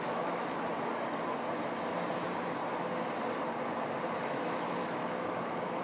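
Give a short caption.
Hong Kong MTR M-Train (car A205) running on the Kwun Tong line, heard from inside the driving cab: a steady rumble of wheels on rail with a constant low hum underneath.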